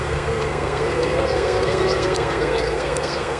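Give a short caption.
Renfe diesel multiple unit moving away along the track.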